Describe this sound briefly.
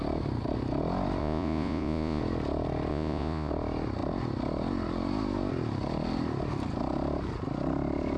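Dirt bike engine heard from on board, revving up and down in quick changes of pitch as the bike works over a rocky trail, with some clatter.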